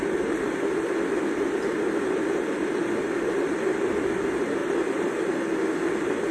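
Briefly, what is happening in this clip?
A loud, steady rushing noise with no breaks or changes, fuller in the lower middle of the range, like air from a fan or blower.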